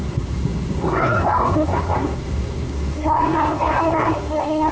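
A young child's voice: a short squealing vocal burst about a second in, then a long held 'aaah' lasting about two seconds that falls in pitch at the end. A single faint click comes shortly before the first burst.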